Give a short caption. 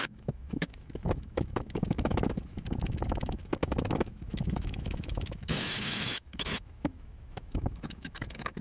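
Metal parts of a JATCO JR403E automatic transmission being handled and pulled apart on a steel workbench: irregular clanks, clicks and scrapes of metal on metal.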